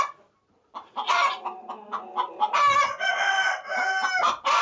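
A hen calling loudly in a string of squawks, one of them held for over a second near the middle. This is the noisy calling of a hen about to lay an egg.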